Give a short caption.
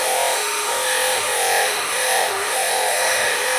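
Wahl electric pet clippers buzzing steadily as they shave a Persian cat's long coat.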